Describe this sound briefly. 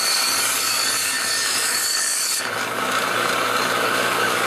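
Bench grinder running with a steel lawnmower blade held against its grinding wheel, sharpening the blade's cutting angle: a steady motor hum under a loud, hissing grind.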